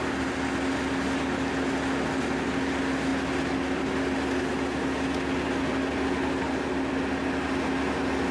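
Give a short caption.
A large car ferry's engines and ventilation running at the berth.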